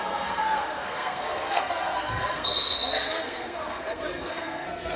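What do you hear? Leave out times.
Basketball game noise in a gym: a ball bouncing on the hardwood with players' and spectators' voices.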